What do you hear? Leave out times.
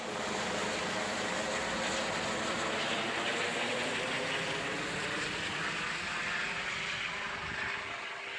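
Airbus EC145 T2 twin-turbine helicopter flying low overhead: the steady rotor beat mixes with turbine and ducted tail-rotor noise, and the pitch bends as it passes directly above.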